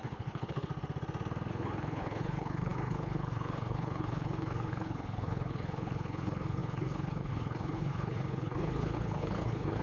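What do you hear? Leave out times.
Single-cylinder engine of a Trailmaster Hurricane 200X mini bike running steadily while riding, its speed holding fairly even throughout.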